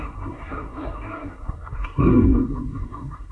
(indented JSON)
{
  "title": "Van Buren Trail, South Haven, Michigan, USA - Van Buren Trail",
  "date": "2021-07-23 15:32:00",
  "description": "Contact mic recording of welded wire fence.",
  "latitude": "42.39",
  "longitude": "-86.28",
  "altitude": "192",
  "timezone": "America/Detroit"
}